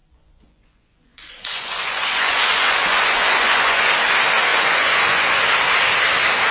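The last notes of a concert harp die away, then an audience breaks into applause about a second in, swelling within a second and holding steady.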